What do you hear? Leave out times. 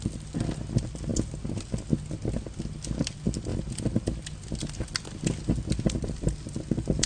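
Wood logs burning in a fireplace: a steady low rush of flame with frequent sharp crackles and pops from the burning wood.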